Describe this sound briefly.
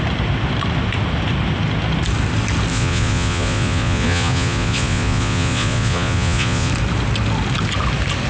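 Forest ambience: insects buzzing over a steady hiss.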